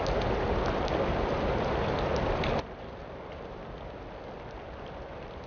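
Steady rain falling, a dense hiss with a few sharper individual drops. About two and a half seconds in it drops abruptly to a quieter, softer level.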